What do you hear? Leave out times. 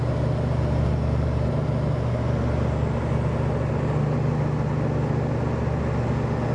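Light aircraft's engine and propeller droning steadily, heard from inside the cabin in level flight.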